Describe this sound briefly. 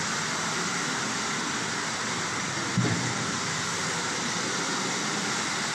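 A steady, even hiss.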